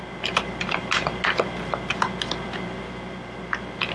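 A deck of tarot cards being shuffled by hand: a quick irregular run of sharp card clicks and snaps, then a pause and one last click near the end.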